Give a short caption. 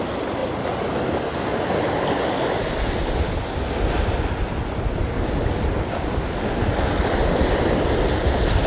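Surf washing in over sand and rocks, a steady rushing of breaking waves.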